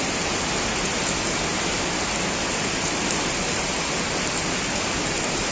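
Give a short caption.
Steady rain falling, an even hiss with a few faint ticks.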